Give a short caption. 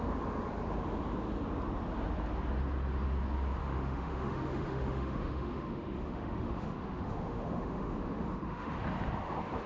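Vehicle on the move: a steady rumble of engine and road noise.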